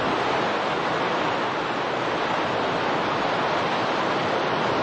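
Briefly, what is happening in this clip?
Flash-flood torrent rushing down a street.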